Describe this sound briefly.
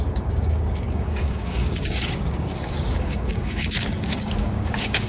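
Large fig leaves rustling and brushing against a phone as it is moved through the tree, with scattered handling rustles over a low steady rumble.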